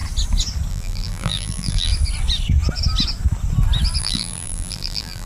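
Weaver birds chattering at their colony of hanging woven nests, many short chirps overlapping continuously, over a low rumble.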